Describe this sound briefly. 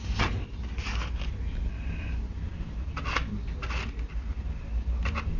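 Rubbing and scraping handling noises with scattered clicks, from a phone held in one hand close to wooden earrings being moved about on cardboard.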